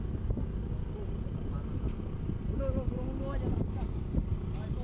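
Steady low rumble of a boat's engine running at sea, with voices calling out faintly over it.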